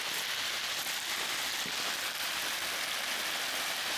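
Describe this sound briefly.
Flash-flood water rushing over gravel in a desert wadi: a steady, even hiss of flowing water.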